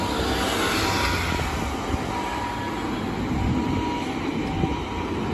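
Road traffic passing close by in a jam, with a steady rumble of engines and tyres. Under it, a faint Japanese ambulance two-tone siren at reduced volume sounds on and off.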